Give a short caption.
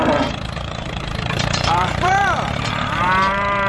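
Cow mooing.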